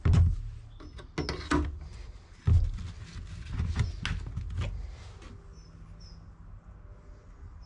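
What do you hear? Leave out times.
Plastic fuel containers, a mixing bottle and a funnel being handled on a workbench: a run of clicks and knocks.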